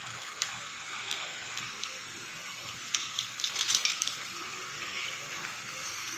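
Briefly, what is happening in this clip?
Kangkong simmering in a metal pan of vinegar, soy sauce and water with a steady hiss, broken by a few short clusters of knocks from a wooden spoon against the pan.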